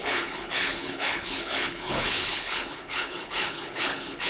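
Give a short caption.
A hand file filing back and forth along a wooden shotgun stock held in a vise, shaping the wood.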